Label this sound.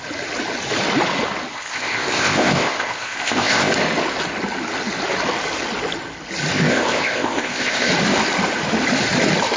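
lake waves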